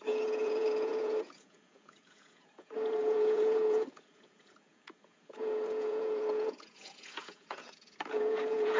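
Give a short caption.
Twin-tub washing machine on its wash cycle.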